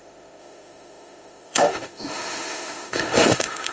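A Hoyt VTM 34 compound bow being shot: one sharp, loud snap of the string and limbs on release, about two seconds in. About a second and a half later comes a second, rougher burst of knocks and rustling.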